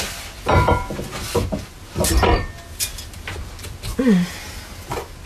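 A few knocks and thuds as a book between pressing boards is slid into a cast-iron nipping press and the press is screwed down on it, the loudest knock about two and a half seconds in. A short murmur of a voice comes near the end.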